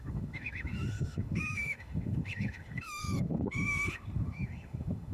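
Black skimmers calling: a series of short, harsh, pitched calls, some in quick runs, with a pause near the end of the calling before a last burst. A low, uneven rumble of wind or water noise runs beneath.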